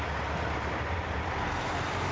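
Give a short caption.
Traffic on a snowy street in a blizzard: trucks running past, with a steady loud noise and a low engine hum that steps up and down in pitch.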